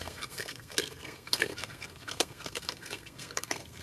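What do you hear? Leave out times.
Young raccoons moving about and chewing food, a steady run of small clicks and crackles.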